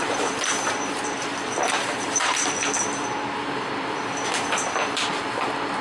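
Paper shopping bag crinkling and rustling in short bursts as a cat wriggles inside it and paws at a feather wand toy.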